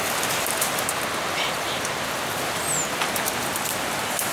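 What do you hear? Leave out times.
Outdoor ambience in dry scrub.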